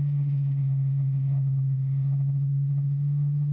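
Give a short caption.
Kawasaki sport motorcycle engine heard from a camera on the bike, running at moderate revs on a circuit.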